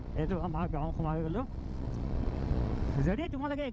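Wind rushing over the microphone and the low drone of a motorcycle on the move, with a man talking over it. The voice drops out for about a second and a half in the middle, leaving only the wind and road rush, then comes back.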